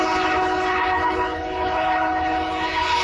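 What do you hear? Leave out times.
EMD SD75I diesel locomotive's air horn sounding the grade-crossing signal: long, long, short, long, each blast a steady multi-note chord. The locomotive's low engine rumble runs underneath.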